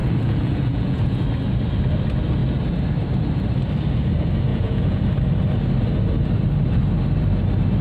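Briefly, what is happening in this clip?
Steady road and engine noise heard from inside a moving car's cabin, a low even rumble with no change in pace.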